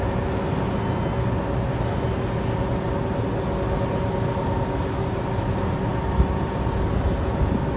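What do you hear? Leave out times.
Steady mechanical rumble with faint, constant humming tones and no distinct events.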